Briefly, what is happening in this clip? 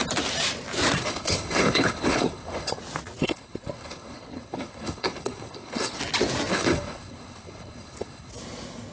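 Large wire snips cutting and working off steel hog rings on a car seat's spring frame: sharp metallic clicks and snaps with short scrapes.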